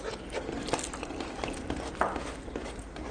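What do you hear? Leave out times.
Close-miked eating sounds: biting and chewing fried chicken wings, with scattered sharp clicks and crackles of mouth and food.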